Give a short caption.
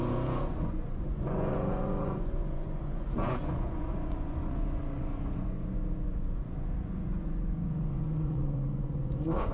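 2016 Shelby GT350's 5.2-litre flat-plane-crank V8, straight-piped with long-tube headers, accelerating and easing off several times, its pitch climbing and falling, with a few sharp cracks along the way.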